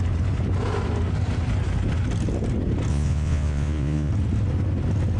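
A vehicle's engine running steadily with a loud, constant low drone.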